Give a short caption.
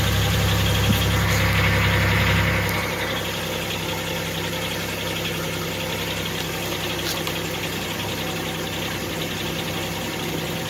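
Pontiac Grand Am GT's exhaust idling steadily at the tailpipes, a low-pitched engine note.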